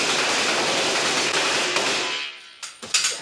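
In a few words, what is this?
machine gun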